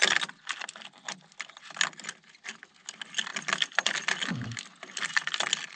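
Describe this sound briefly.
Metal fishing lures and tackle jangling and clicking in irregular bursts, as when rummaging through a tackle box.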